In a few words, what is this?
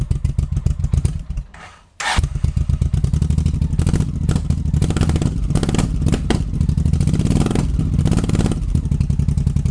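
motorcycle engine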